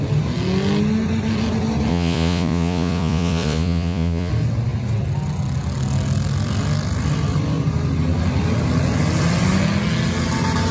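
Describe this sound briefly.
Several demolition derby cars' engines revving hard at once, their pitches rising and falling over one another, with a few sharp knocks mixed in.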